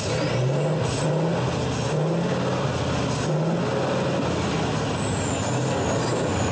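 Tatra 815 6x6 trial truck's diesel engine revving up and down under heavy load as it crawls over rough ground, with a high whine that climbs early on and then slowly falls, and a few sharp knocks.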